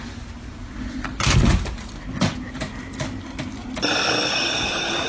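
Plastic cat-flap clattering with light clacks and one heavy thump about one and a half seconds in. After about four seconds a steady hum of several held tones takes over.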